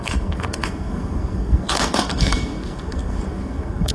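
Small plastic travel jars and their screw-on lids clicking and tapping against each other and the clear plastic box as they are handled and set in. About half a dozen sharp clicks, the loudest pair about two seconds in.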